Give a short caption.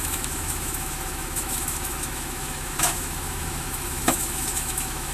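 A boat's engine running steadily on board, with rain falling.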